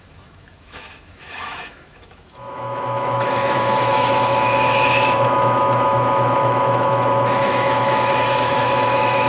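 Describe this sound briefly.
Benchtop drill press motor running with a steady hum and whine.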